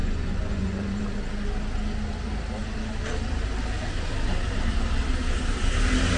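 Car close by on a street: a steady engine hum, then a swell of engine and tyre noise about five and a half seconds in as it passes.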